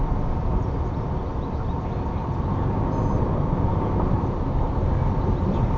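2014 Toyota 4Runner SR5's 4.0-litre V6 running at low speed as the SUV crawls along a dirt off-road trail: a steady low rumble with a faint constant whine above it.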